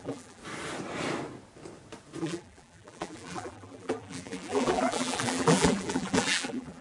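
Hands handling a cardboard laptop box, turning it over and standing it on end: cardboard rubbing and sliding, with light knocks and taps. It is busiest and loudest about four and a half seconds in.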